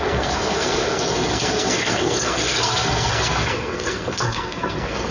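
Water running from a kitchen tap while a bunch of parsley is rinsed under it, quieter from a little under four seconds in.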